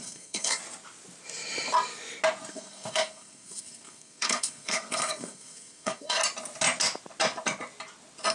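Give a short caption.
Metallic clinks and clanks in quick scattered clusters from a small Pipsqueak multifuel stove being handled at its firebox door and fittings.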